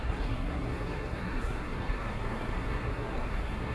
Gangqian Station, Taipei - MRT Station
in the Mrt Station, Traffic Sound
Binaural recordings